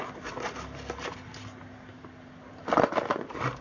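Handling noise as a stainless steel aquarium heater and its cord are pulled out of a cardboard box: irregular rustling, scraping and small clicks, louder for a moment about three seconds in.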